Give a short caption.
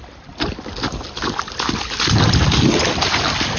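Shallow lake water sloshing and splashing over stones at the shoreline.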